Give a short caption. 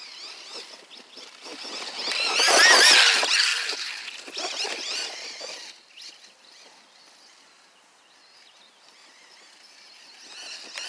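Electric RC dune buggy's brushless 3900 KV motor and drivetrain whining as it is driven through snow, the pitch rising and falling with the throttle.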